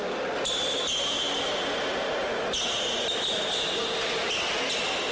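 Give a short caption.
Loud, steady noise of a large indoor frontón court.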